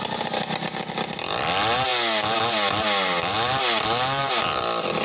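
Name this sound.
chainsaw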